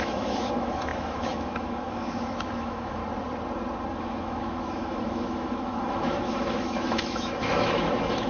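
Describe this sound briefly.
Scattered light clicks and knocks as a metal Barkbusters handguard clamp and bar are handled and fitted onto a motorcycle handlebar, with a steady background hum throughout.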